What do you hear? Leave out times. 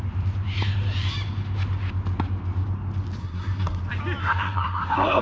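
Tennis balls struck by racket strings during a doubles rally.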